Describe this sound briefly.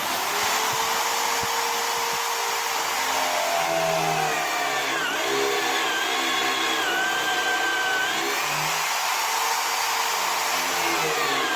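Electric drill in a drill stand boring a hole through the hub of a pine wheel: a steady motor whine and the hiss of cutting, with the pitch dipping again and again as the bit bites into the wood under load.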